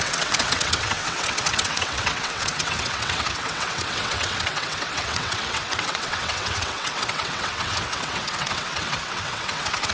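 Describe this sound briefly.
HO-scale model trains rolling over a model truss bridge on KATO Unitrack: a steady, dense clatter of small wheels ticking over the rail joints.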